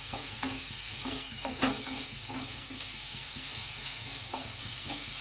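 Chopped onions sizzling in hot oil in a non-stick kadhai, with a steady hiss, while a wooden spatula stirs them in irregular light scrapes and knocks against the pan. The onions are being sautéed so that their water cooks off and they soften.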